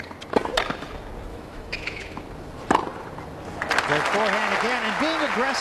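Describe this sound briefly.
Tennis rally.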